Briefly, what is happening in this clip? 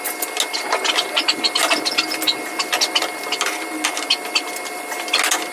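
Light, irregular clicks and knocks of wooden boards being handled, set down and slid into place on a tabletop, with a few louder knocks. A faint steady hum runs underneath.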